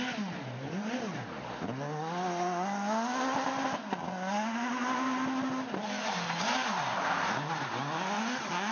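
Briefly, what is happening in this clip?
Skoda Fabia S2000 rally car's naturally aspirated four-cylinder engine driven hard on a dirt stage, revving up and dropping back again and again as the driver shifts and lifts.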